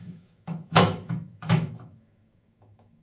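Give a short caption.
A string of irregular knocks and clunks, about nine in all, from hands at work on a toilet seat repair with a small toolbox: hard plastic parts being opened, moved and set down.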